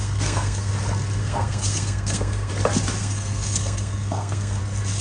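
Baby monkeys scrambling over a quilted blanket and being handled: soft rustling and patter with scattered small clicks, a few short faint squeaks, and a steady low hum underneath.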